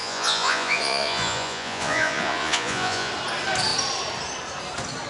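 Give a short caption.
Indoor basketball game sound in a large gym: a ball dribbled on the hardwood floor, sneakers squeaking and a crowd of spectators talking and calling out.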